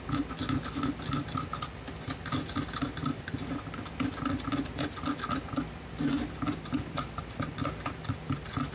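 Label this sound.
stirring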